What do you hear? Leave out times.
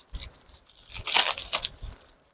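Clear plastic wrapping being torn and crinkled by hand while a perfume package is unwrapped, in uneven rustling bursts.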